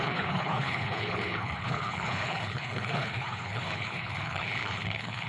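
Several demolition derby cars' engines running together at varying speeds, a steady mechanical din with shifting engine pitches.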